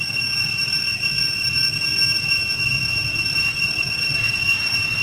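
A steady, high-pitched whine held at one pitch, with a faint low rumble beneath.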